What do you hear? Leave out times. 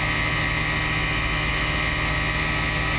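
Ultralight aircraft's engine and propeller running steadily in level cruise flight, heard from the open cockpit.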